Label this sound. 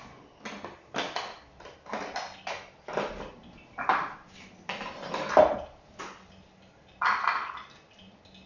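dishes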